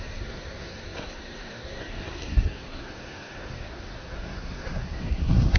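Wind buffeting the microphone, a low rumble that grows louder near the end, with one sharp click just before the end.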